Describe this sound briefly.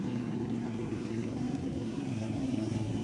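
Turbocharged speedboat engine running hard at speed, its pitch sagging slowly and swinging with throttle changes.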